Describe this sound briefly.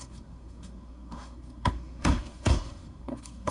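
Chef's knife chopping garlic cloves on a bamboo cutting board.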